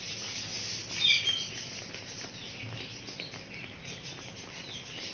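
Hot ghee sizzling and crackling steadily in a stainless steel frying pan as a batter-coated naan fries in it, with a brief chirp about a second in.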